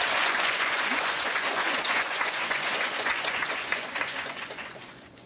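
Audience applauding, loud at first and dying away over the last second or so.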